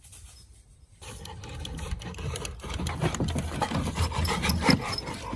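Wood rubbing and scraping with many small knocks: a dog carrying a long stick across a wooden boardwalk. It starts suddenly about a second in and grows somewhat louder.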